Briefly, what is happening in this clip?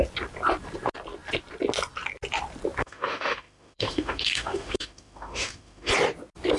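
Close-miked eating: biting and chewing a soft, milk-dipped ham and cheese sandwich with soaked puffed-wheat cereal.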